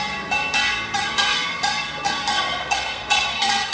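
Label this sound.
gong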